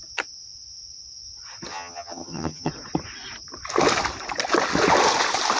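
A hooked largemouth bass thrashing at the surface beside the kayak, splashing loudly from about four seconds in, over a steady high chorus of crickets.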